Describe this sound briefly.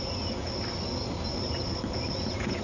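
Outdoor ambience.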